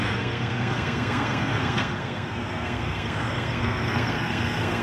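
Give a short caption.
Double-stack intermodal freight cars rolling past: a steady rumble of steel wheels on rail with a few clanks.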